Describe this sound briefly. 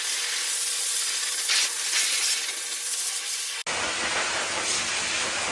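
High-velocity dog dryer (blaster) blowing a steady hiss of air through its hose nozzle, drying a dog's wet coat.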